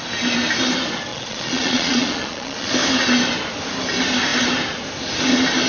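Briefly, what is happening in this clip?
Passing TEE Rheingold passenger coaches, their wheels running on the rails at speed.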